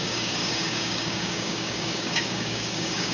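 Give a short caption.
Steady hum and hiss of plant machinery.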